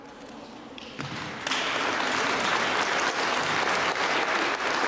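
Audience applauding, the clapping starting about one and a half seconds in and continuing steadily.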